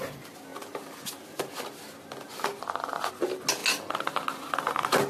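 A cloth wiping the inside of a Honda CD 70's rubber air-intake boot: a run of short, squeaky rubs about halfway through, among small knocks and handling noises.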